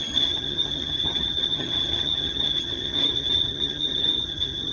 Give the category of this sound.
Sound effects > Objects / House appliances